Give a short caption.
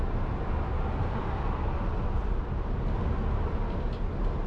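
Steady interior noise of a Caetano Levante coach cruising at speed: a deep rumble of engine, tyres and road with wind noise over it, and occasional faint clicks.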